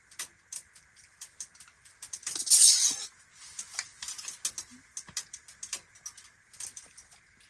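Scattered small clicks and clinks, with one louder scrape about two and a half seconds in: a serving spoon working in a cooking pot as pasta and sauce are dished onto plates.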